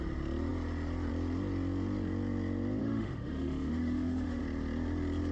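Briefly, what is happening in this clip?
Dirt bike engine running as the bike rides along a trail, its speed rising and falling a little.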